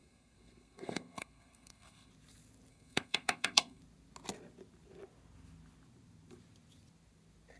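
Hard plastic clicks and taps from a small round plastic container as it is handled and knocked over the dish to shake out gold glitter and sequins. There are a couple of clicks, then a quick run of about five sharp taps about three seconds in, and one more a second later.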